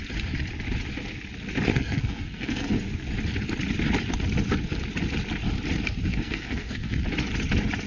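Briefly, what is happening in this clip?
Mountain bike descending a rocky trail: a steady rush of wind and tyre noise over dirt and stones, broken by frequent knocks and rattles as the bike bounces over rocks.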